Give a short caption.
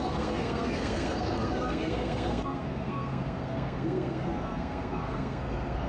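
Train and station noise: a steady rumble from a train at the platform.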